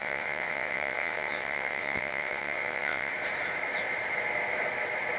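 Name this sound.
chirping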